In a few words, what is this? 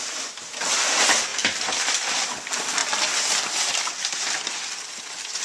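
paper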